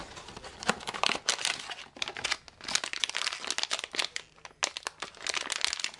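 Foil pouch crinkling in dense, irregular crackles as it is handled by hand and torn open.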